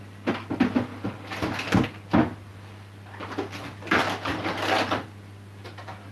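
Kitchen things being handled on a countertop: a run of knocks and clicks, two of them sharper about two seconds in, then a longer rustling clatter about four seconds in. A steady low hum lies under it all.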